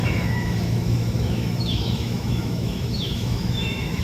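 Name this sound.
rooster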